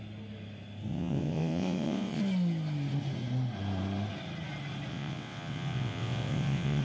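Off-road buggy's engine revving through mud: the revs climb about half a second in, peak, fall back, then hold steady and loud near the end.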